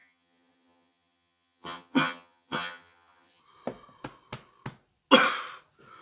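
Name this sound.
cough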